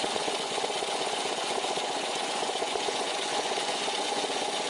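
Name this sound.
embroidery machine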